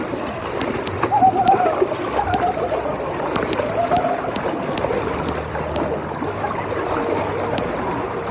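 Water splashing and churning around people wading through a shallow water-park channel, a steady watery rush.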